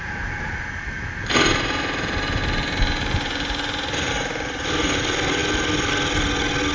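Mini milling machine with a half-inch end mill cutting into a cast iron casting: a grinding machining noise comes in sharply about one and a half seconds in as the cutter touches off on the surface, and gets louder about five seconds in.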